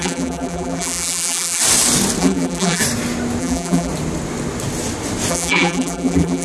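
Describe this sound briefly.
Fillet knife cutting through a pineapple on a wooden cutting board.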